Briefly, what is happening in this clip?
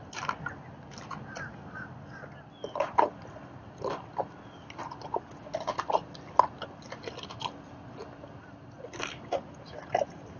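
Male lion chewing raw meat on the bone: irregular wet bites and crunching cracks.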